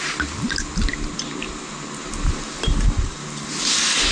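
Sake being poured from a glass bottle into a small wooden cup, with a few faint glugs and clicks, then soft low knocks from the bottle and cup being handled.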